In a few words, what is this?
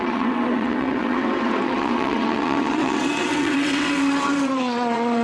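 car engine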